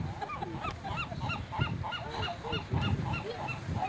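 Birds calling in a rapid run of short, repeated calls, about five a second, some overlapping as if from several birds.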